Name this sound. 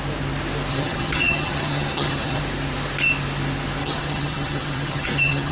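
counter buzzer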